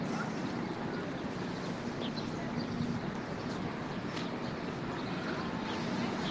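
Steady outdoor city background noise: a constant low hum with faint, scattered high ticks over it.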